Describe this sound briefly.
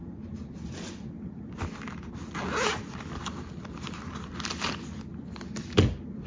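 Zipper of a soft neoprene camera carry case being drawn open and shut in several short rasps.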